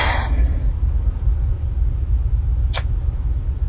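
A soft breath out at the very start, then a steady low hum of room tone with a single sharp click about three seconds in.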